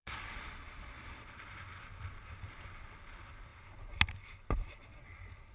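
After about a second of silence, a snowboard slides over packed snow with a steady rushing noise and wind on the microphone, and three sharp knocks come about three to three and a half seconds in.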